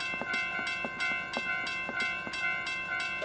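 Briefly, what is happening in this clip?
Railroad crossing warning bells ringing over and over in a rapid, even rhythm.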